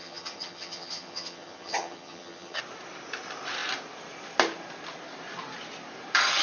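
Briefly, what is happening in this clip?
Light scattered clicks and taps of handling.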